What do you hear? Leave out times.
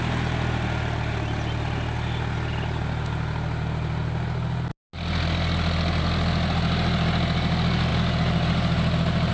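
John Deere tractor's diesel engine running steadily under load while pulling a rotary tiller through wet mud.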